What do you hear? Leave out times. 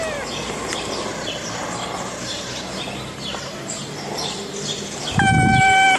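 Hungry young kitten meowing for food.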